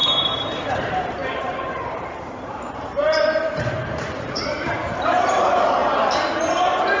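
Live volleyball rally in a gymnasium: players and spectators shouting and calling out over a steady crowd din, with sharp thuds of the ball being hit, all echoing in the hall.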